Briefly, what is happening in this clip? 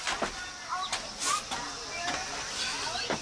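Footsteps on wooden stairs and plank flooring.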